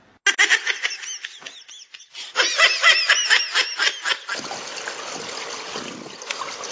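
A person laughing in quick repeated bursts, in two runs a couple of seconds apart, followed by a steady wash of water noise from about halfway through.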